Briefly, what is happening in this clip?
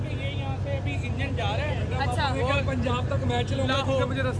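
Voices talking over the steady low rumble of an idling diesel locomotive at a station platform.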